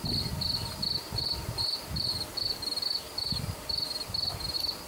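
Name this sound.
cricket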